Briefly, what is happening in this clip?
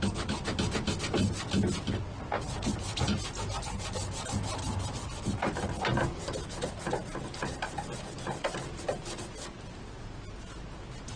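Microfibre cloth rubbed briskly back and forth along a Zziplex 2500LM fishing rod blank in quick scratchy strokes, wiping the leftover decal residue off its gloss finish. The rubbing pauses a few times, and there are a few sharp clicks.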